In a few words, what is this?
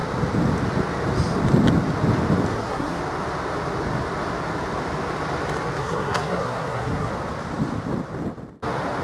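wind noise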